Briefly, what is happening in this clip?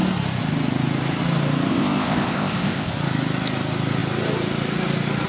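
An engine running with a steady low hum.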